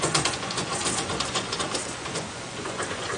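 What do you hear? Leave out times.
Carriage of an Atlas 9-inch lathe being cranked along the bed by its apron handwheel.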